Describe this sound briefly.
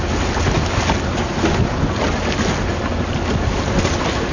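Wind buffeting the microphone and choppy sea water splashing around a moving small boat, over a steady low hum.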